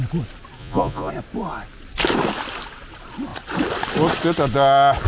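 Men's voices in short low mutterings and exclamations while a hooked fish is brought to the bank, with one sudden sharp noise about two seconds in and a loud held shout near the end.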